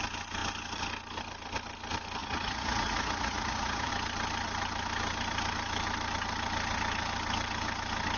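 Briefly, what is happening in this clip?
Renault Megane 1.9 dCi four-cylinder turbodiesel idling cold in −23 °C frost, after a hard cold start.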